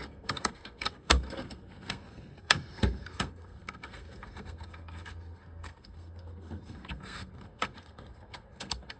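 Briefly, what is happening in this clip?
Irregular clicks, taps and rustles of Romex cable being worked through the knockouts of a plastic electrical box.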